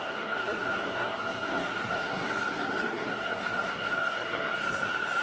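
Tobu 50050-series electric train slowing to a stop at an underground subway platform, with a steady high-pitched whine over the running noise and a few short hisses near the end.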